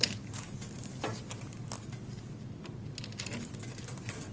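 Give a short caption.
Metal drapery pins clicking and tapping against the curtain rod's small hardware carriers as they are hooked in one by one.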